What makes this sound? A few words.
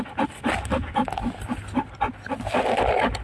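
dog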